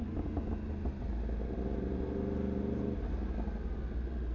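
Yamaha R1M's crossplane inline-four with a full-system exhaust, running steadily at low revs with a low rumble.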